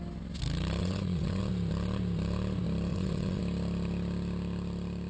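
Fire engine's engine running at high revs. It comes in under half a second in, its pitch wavers up and down for about two seconds, then holds steady.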